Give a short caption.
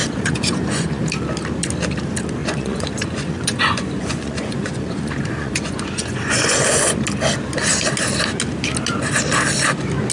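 A person chewing a mouthful of stir-fried noodles, with chopsticks and a metal spoon clinking and scraping against a metal wok in short, scattered clicks.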